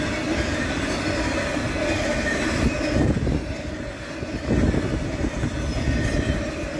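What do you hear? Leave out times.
Double-stack intermodal freight train rolling past close by, a steady loud rumble of wheels on rail.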